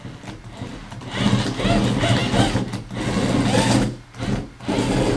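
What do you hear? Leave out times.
Electric drive motors and gearboxes of a small mecanum-wheel robot whining in bursts as it drives and turns. The pitch rises and falls with the throttle.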